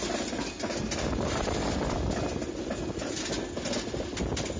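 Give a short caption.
JNA box wagons of a freight train rolling past on the rails, their wheels clicking and clanking over the rail joints over a steady rumble, growing gradually quieter.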